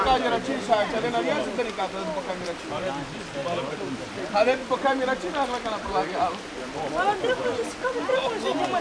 Crete, Samaria Gorge - hikers
hikers resting by a mountain stream